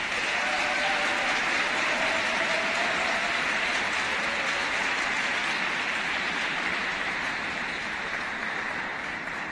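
Audience applauding after a figure skating program, a steady wash of clapping that begins to die away near the end.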